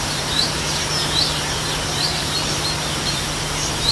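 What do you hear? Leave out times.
Countryside ambience.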